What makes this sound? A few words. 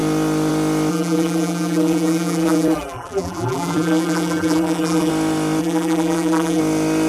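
brush cutter engine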